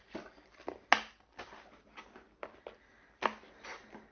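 Kitchen knife cutting an onion on a plastic chopping board: a scatter of irregular, sharp knocks of the blade on the board, two of them louder.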